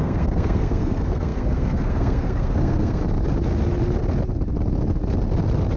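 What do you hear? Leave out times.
Heavy wind buffeting on the microphone of an open-cockpit Locost 7 at speed, with the car's engine note underneath, rising in pitch as the car accelerates.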